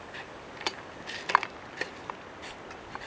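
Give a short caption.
Metal spoon stirring noodles in a small metal saucepan, with light scattered clinks and scrapes.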